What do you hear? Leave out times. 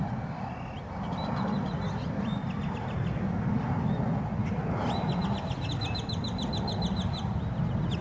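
Wind buffeting the microphone in a steady low rumble, while a bird repeatedly gives short, rapid, high-pitched chattering trills.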